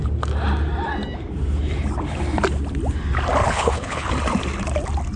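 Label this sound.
fish splash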